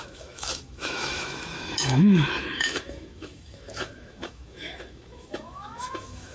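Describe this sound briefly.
Crunchy bites and chewing of breaded shrimp coated in crushed Cheetos.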